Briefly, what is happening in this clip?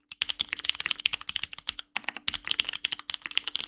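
Fast, continuous typing on a top-mount custom mechanical keyboard with an aluminium plate, vintage Cherry MX Brown tactile switches and GMK ABS keycaps: dense key clacks with a few brief pauses.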